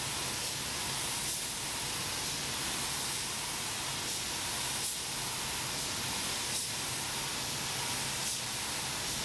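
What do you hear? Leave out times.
Compressed-air gravity-feed spray gun hissing steadily as it sprays car paint onto body panels.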